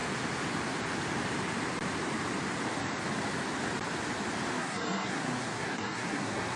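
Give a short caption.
Swollen river in flood, muddy water rushing and churning through rapids and standing waves: a loud, steady rushing noise.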